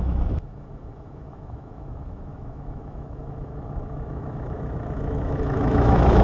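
UAZ Bukhanka van's engine running as the van approaches, getting steadily louder from about five and a half seconds in as it drives past close by.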